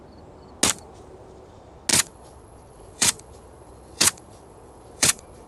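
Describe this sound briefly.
Suppressed 9mm STI 2011 pistol with a CGS Group Kraken 9 suppressor, firing 158-grain subsonic rounds.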